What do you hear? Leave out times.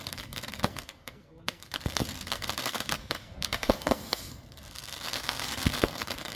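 Aerial fireworks going off one after another.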